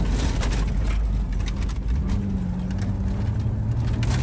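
Pickup truck driving over a rough desert dirt road, heard from inside the cab: a heavy rumble with rattles and knocks from the bumps. The engine note steps lower about three and a half seconds in.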